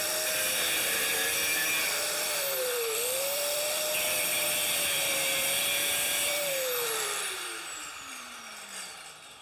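Corded electric grinder running at full speed on sheet metal with a steady high whine, dipping and recovering once about two and a half seconds in. From about six and a half seconds in it is switched off and winds down, its whine falling in pitch as it fades.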